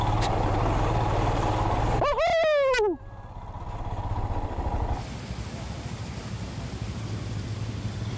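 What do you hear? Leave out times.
Motorcycle engine running.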